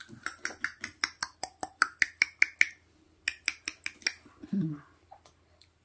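Rapid tongue clicking: two quick runs of sharp, pitched clicks at about seven a second, with a short break between them, followed by a brief low voice sound.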